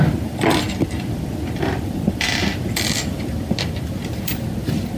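Small plastic Lego minifigure pieces clicking and tapping on a wooden table as they are picked up and set down, with a couple of short rustles near the middle.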